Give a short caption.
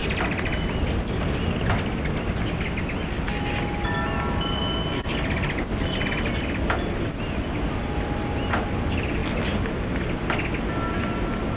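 A crowd of ruby-throated hummingbirds chipping and twittering at feeders: many rapid, very high squeaky chips.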